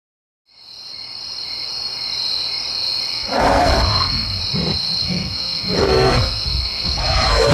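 Night ambience of crickets chirring steadily, fading in after about a second of silence. Three louder, rough swells of noise rise and fall a couple of seconds apart over it.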